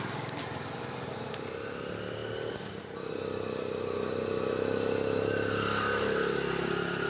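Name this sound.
vehicle engine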